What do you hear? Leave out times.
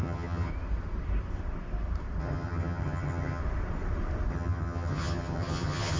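Outdoor ambience.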